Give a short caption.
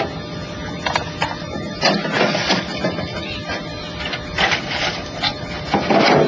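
Irregular clicks, clunks and rattles from a tray-top camper's fold-down panels and storage compartments being opened and handled.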